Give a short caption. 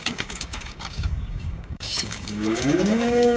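Goats bleating.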